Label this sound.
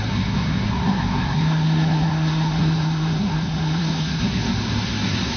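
scooter engine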